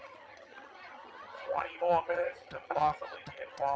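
Low crowd chatter, then loud voices shouting close to the microphone from a little under two seconds in.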